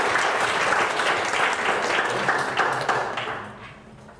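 Audience applauding, dying away about three and a half seconds in.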